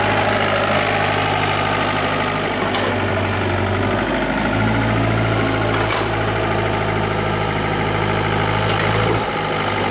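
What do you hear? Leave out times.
The diesel engine of a Hyundai 55W wheeled excavator runs steadily as it digs and loads soil. Its note shifts a couple of times, and there are a few sharp knocks.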